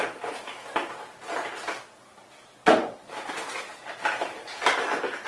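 Rustling and light clattering as a throttle body rebuild kit's gaskets and packaging are sorted through by hand, with a sharp click about three seconds in and another near five seconds.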